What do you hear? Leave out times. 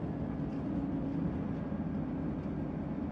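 Volvo B7RLE bus's rear-mounted engine and ZF automatic gearbox under way, heard inside the saloon: a steady engine rumble whose note rises and falls several times as the bus pulls away and works through the gears.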